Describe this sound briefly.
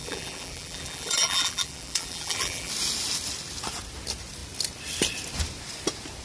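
Light scattered clinks, taps and rustles of camping cookware being handled as a small gas burner is taken out of a Snow Peak Trek 700 mug.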